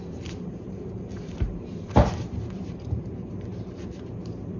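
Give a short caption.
Small parts clicking and rubbing as a cork carburetor float and its hinge pin are worked into the float hinge by hand.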